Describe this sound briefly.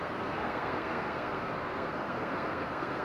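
Steady rushing of a fast-flowing river current.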